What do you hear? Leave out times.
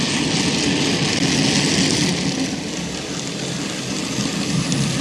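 OO gauge model goods train running past on the track, making a steady rolling noise of wheels on rails.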